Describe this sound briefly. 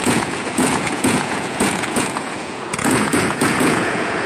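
Consumer fireworks going off in a rapid barrage.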